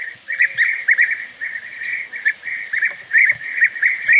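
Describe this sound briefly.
European bee-eaters calling: a dense stream of short, rolling, liquid 'prruip' calls from several birds, overlapping at times.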